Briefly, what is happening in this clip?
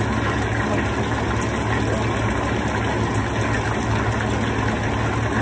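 Chicken pieces and egg-battered cauliflower frying in hot oil: a steady sizzling hiss, with a low steady hum underneath.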